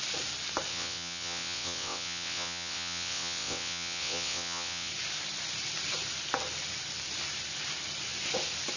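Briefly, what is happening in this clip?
Chopped vegetables sizzling in hot oil in a kadhai while being stir-fried with a slotted steel spatula. The steady sizzle is broken by frequent short scrapes and taps of the spatula against the pan.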